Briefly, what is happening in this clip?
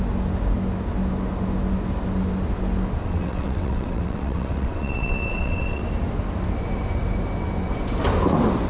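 MRT train pulling into an underground station behind platform screen doors. Its motor whine falls steadily in pitch as it brakes.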